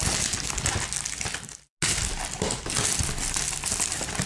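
Clear plastic shrink-wrap crinkling and tearing as it is peeled off a trading-card box, with sharp crackles throughout. The sound cuts out completely for a moment about two seconds in.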